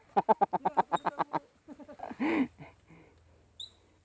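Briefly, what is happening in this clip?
A person's voice.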